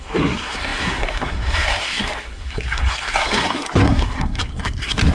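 A hooked catfish thrashing at the surface beside the boat: two loud splashes, about three and a half seconds in and again about a second and a half later, over steady water and wind noise.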